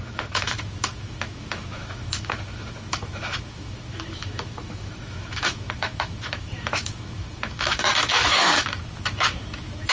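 Skinny marker drawing short strokes on an inflated latex balloon: a string of light scratchy ticks. About seven and a half seconds in, a louder rubbing squeak as the latex balloons are handled.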